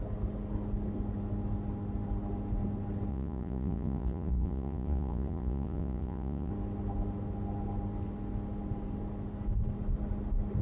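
Steady in-cabin drive noise of a 2016 Nissan Versa at highway speed: a constant drone from its 1.6-litre four-cylinder engine over low tyre and road rumble. A few louder low bumps come near the end.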